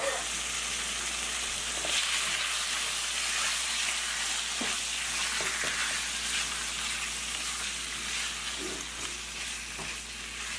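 Chicken breast strips sizzling in oil in a nonstick frying pan, stirred with a silicone spatula, with a few light knocks of the spatula against the pan.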